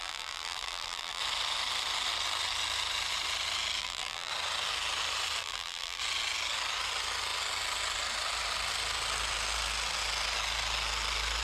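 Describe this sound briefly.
Small cordless electric trimmer running steadily, its blades buzzing as it cuts through garden plants.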